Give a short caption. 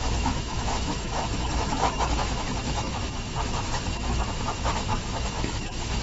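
Cotton swab rubbing over acrylic paint on a canvas, blending a white highlight while the paint is still wet: faint, irregular scratching strokes over a low steady hum.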